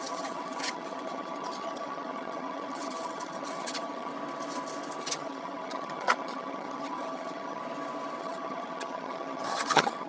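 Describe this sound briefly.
Steady hum of running lab equipment holding several tones.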